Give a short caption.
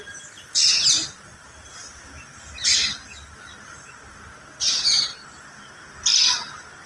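A bird calling over and over.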